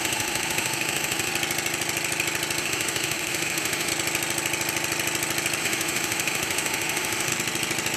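Stuart Triple model triple-expansion engine running on compressed air, a fast, steady, even beat of exhaust and moving parts. It is a new assembly in its running-in period.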